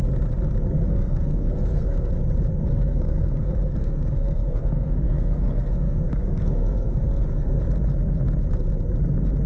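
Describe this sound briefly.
Wind buffeting the microphone and tyres rumbling on asphalt as a Brompton folding bicycle runs downhill on a paved road: a steady low rumble with no breaks.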